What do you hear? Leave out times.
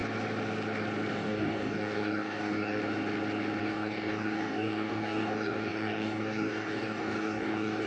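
A vehicle's engine running steadily at an even speed, its pitch stepping slightly a few times.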